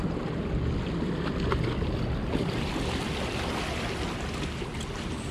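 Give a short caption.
Wind blowing on the microphone over harbour water lapping and splashing against breakwater rocks, a steady noise with no break.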